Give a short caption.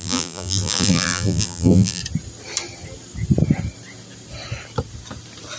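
Irregular handling noises in a plastic kayak while a just-landed small catfish is held.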